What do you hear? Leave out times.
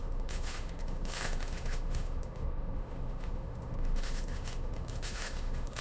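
Foil trading-card packs being torn open and crinkled by gloved hands: irregular sharp crackling and ripping, with a few louder rips spread through, over a faint steady hum.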